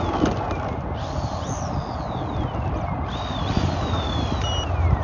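The electric power system of a 67-inch Edge 540 RC aerobatic plane, a T-Motor AM670 motor on an 18x8 carbon propeller, whining as the throttle is blipped while it taxis. The motor whine jumps up and then falls away slowly, several times, over a steady rush of wind and propeller wash.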